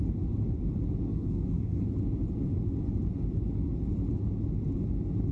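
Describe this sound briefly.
Cabin noise of a Boeing 737-800 at takeoff thrust, heard from a seat over the wing: the steady low rumble of its CFM56-7B engines and the airflow as the aircraft leaves the runway and climbs.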